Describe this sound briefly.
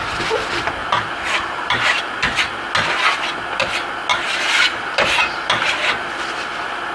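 A cloth rag rubbing over waxed Venetian plaster.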